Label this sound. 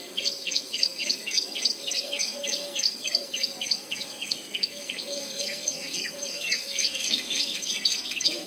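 bird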